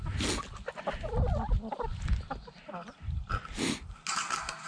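A flock of hens clucking as they peck and scratch at the ground, with short rustling scratches in the dry litter.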